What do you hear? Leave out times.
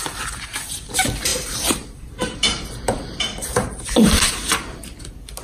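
Felt-tip marker scratching and tapping on paper as a capuchin monkey scribbles, with the paper rustling.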